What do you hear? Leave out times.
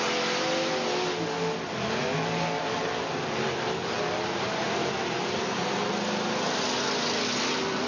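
Several derby cars' engines running hard around a dirt oval, overlapping engine notes rising and falling as the cars accelerate, lift off for the turns and pass by, over a constant rush of noise.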